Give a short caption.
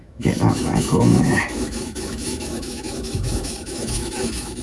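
A Mora Companion knife's Scandi-ground steel blade is stroked back and forth on a wet whetstone, giving a steady gritty rasp of steel on stone.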